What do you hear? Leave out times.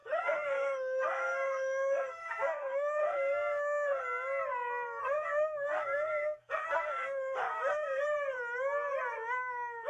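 Two Siberian huskies howling back and forth, egging each other on. The calls are nearly continuous and waver up and down in pitch, often overlapping.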